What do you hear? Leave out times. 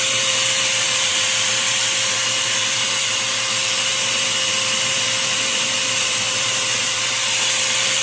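Small power tool's motor running steadily with a steady hum, spinning a screw in its chuck, while sandpaper is held against the spinning screw head, adding a rubbing hiss.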